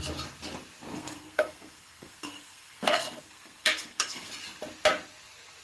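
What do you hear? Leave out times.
Pieces of shakkarpara dough being pushed off a wooden board into a kadhai of hot oil, with sharp clicks and knocks of a knife against the board and pan.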